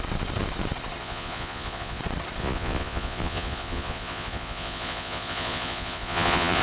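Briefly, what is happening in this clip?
Portable engine-driven band sawmill running and sawing saman (rain tree) wood: a loud, steady mechanical din with a high whine.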